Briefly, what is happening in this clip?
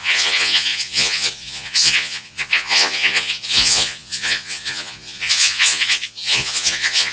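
Monggle Factory Peach Relaxer clear slime being squeezed, folded and stretched by hand, giving dense crackling clicks with a couple of brief lulls.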